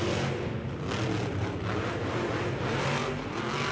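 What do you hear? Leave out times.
Monster truck's supercharged V8 engine revving hard during a freestyle run, its pitch rising and falling.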